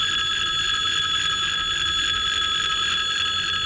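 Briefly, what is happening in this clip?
Level-crossing warning bell ringing continuously and evenly, the signal of an approaching train.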